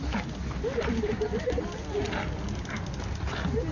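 Indistinct voices in the background over a low, steady rumble of wind on the phone's microphone, with a few faint clicks.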